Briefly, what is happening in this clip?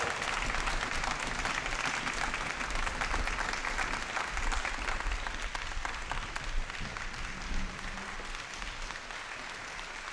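Audience applauding, the clapping slowly thinning and fading.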